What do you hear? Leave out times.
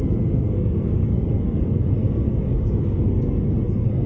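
Steady low rumble of a jet airliner's cabin, heard from a window seat beside the wing-mounted turbofan engine as the plane descends.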